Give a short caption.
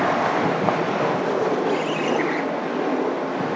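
Wind rushing steadily over the microphone, with water washing around the boat.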